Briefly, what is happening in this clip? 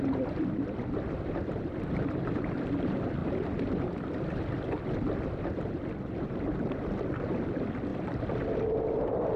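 Steady open-water ambience of moving water and wind.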